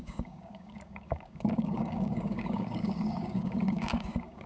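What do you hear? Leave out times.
Scuba diver breathing through a regulator underwater.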